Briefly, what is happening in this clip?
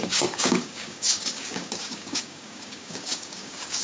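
Golden Retriever puppies, nearly five weeks old, scampering and playing with toys on a hard floor.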